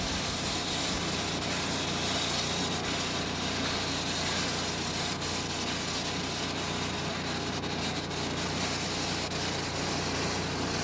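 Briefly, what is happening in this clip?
Steady hiss and machinery noise of a working sugar-mill yard with a narrow-gauge steam locomotive, under a constant low hum.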